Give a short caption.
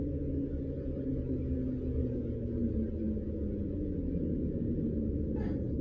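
Low, muffled rumbling drone with a few faint low tones slowly sliding down in pitch.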